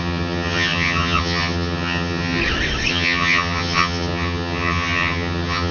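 Wind on the microphone and small waves lapping in shallow bay water, with faint, scattered bird calls in the distance.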